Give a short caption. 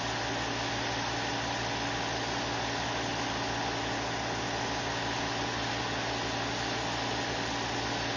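Construction machine's engine idling steadily, the same even pitch throughout.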